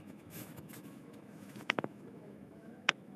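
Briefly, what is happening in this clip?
Phone being handled close to its microphone.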